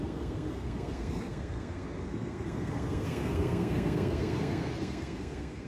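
Ocean surf breaking and washing up the beach, a steady low rush that swells a little about halfway through.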